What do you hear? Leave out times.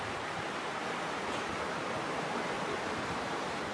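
Steady rushing of flowing water, an even hiss with no breaks or distinct events.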